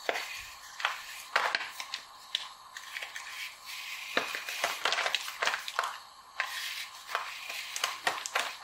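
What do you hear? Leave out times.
Dried plaster being scraped and chipped with a hand tool: a close run of short crunching, scratching strokes.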